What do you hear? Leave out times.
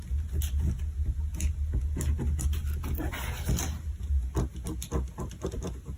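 Dry ballpoint pen's hard metal tip tracing lines over tracing paper on a lino block.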